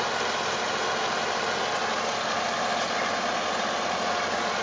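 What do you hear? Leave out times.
Tractor's diesel engine running steadily while it pulls a powered harrow through a flooded rice paddy, puddling the field before rice planting.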